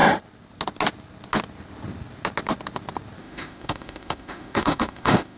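Typing on a computer keyboard: scattered keystroke clicks, singly and in small quick clusters, as a line of code is entered.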